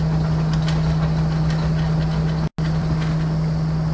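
Tour boat's engine running steadily, a low even hum with a fixed pitch, briefly cut off for a split second about two and a half seconds in.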